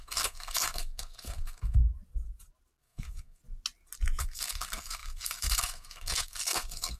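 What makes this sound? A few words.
card pack wrapper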